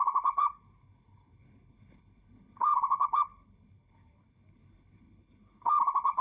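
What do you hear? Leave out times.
Zebra dove (perkutut) cooing.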